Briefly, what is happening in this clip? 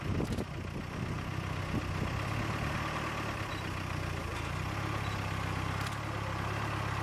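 Safari game-drive vehicle's engine idling steadily, a low even hum.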